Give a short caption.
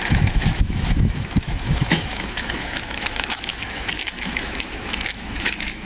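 Plastic shampoo and conditioner sachets crinkling and rustling as they are picked through by hand: a run of short crackles over a steady background hiss.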